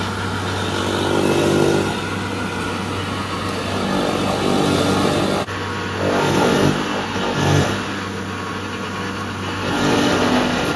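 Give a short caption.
Vermeer tracked stump grinder's engine running steadily at working speed while the spinning cutter wheel grinds into a stump and the soil, the noise swelling each time the wheel bites in.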